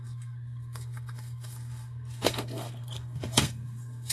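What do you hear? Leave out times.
Paper being handled and folded.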